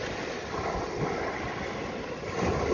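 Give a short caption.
Small sea waves breaking and washing up a pebble beach.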